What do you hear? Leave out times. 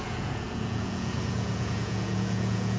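Renault Mégane II 1.6 petrol engine, freshly rebuilt, starting: a brief crank.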